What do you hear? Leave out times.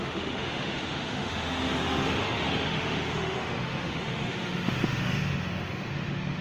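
Road traffic passing close by.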